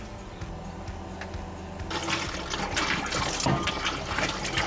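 Water splashing in a stainless-steel caravan sink as a chopping board is rinsed and handled, starting about two seconds in, with a few sharp knocks of the board against the sink.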